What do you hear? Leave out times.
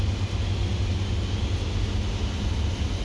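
International DT466E inline-six turbo diesel with a straight-piped exhaust, pulling a bus along at a steady cruise: a loud, steady, deep drone heard from inside the cab.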